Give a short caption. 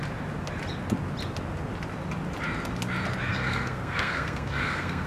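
Crows cawing.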